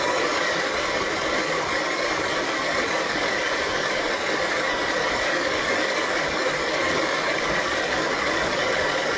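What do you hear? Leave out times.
Electric coffee grinder running steadily, grinding beans for espresso.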